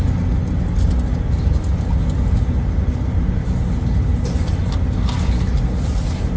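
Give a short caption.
Ship's machinery running: a steady low rumble with a faint high tone above it, and a few faint clicks.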